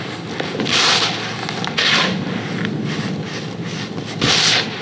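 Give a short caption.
Baking soda clumps being crushed and crumbled by hand.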